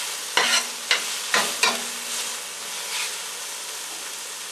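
Chopped cabbage and other vegetables sizzling in oil in a stainless steel frying pan while being stirred, the utensil clicking and scraping against the pan a few times in the first two seconds. After that the sizzle carries on steadily.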